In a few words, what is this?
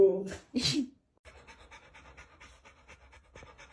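dog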